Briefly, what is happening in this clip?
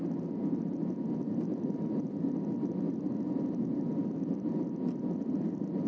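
Steady engine and airflow noise inside the cabin of an Airbus A320-family jetliner climbing after takeoff, with a faint steady hum tone running through it.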